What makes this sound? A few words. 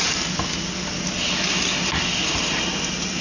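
scissors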